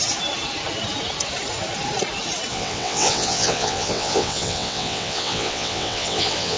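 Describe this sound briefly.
Scale RC crawler's small electric motor and gearbox whining faintly, wavering up and down with the throttle as it crawls over stones, with scattered clicks of tyres and chassis on rock. Small birds chirp briefly now and then.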